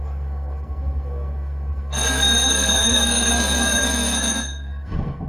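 A tram running by with a steady low rumble. About two seconds in, an electric bell rings steadily for about two and a half seconds, then the rumble fades away.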